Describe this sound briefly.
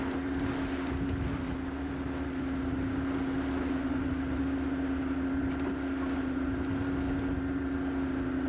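Motorboat engine running at a steady pitch while the boat cruises, with a constant hum over a rush of wind and water.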